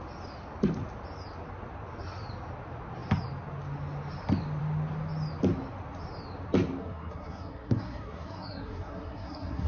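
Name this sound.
dumbbell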